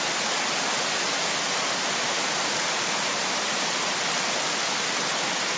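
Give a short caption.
Heavy rain pouring down steadily, a dense even hiss.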